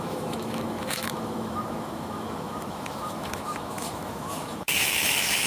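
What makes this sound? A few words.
camping stove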